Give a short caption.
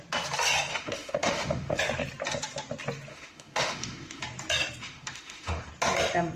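A metal spoon stirring chicken feet in a stainless steel pot, knocking against the pot's side with irregular clinks.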